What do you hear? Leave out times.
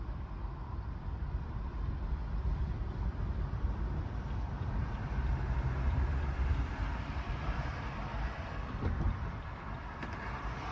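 Car driving at highway speed: a steady low rumble of road and tyre noise.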